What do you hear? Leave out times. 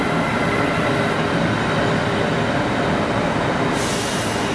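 Siemens Vectron electric locomotives running through a station: a steady electric whine over the rumble of wheels on rail.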